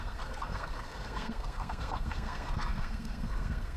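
River water sloshing and lapping close by, with small irregular splashes as people wade in the current.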